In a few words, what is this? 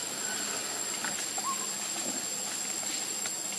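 ambient noise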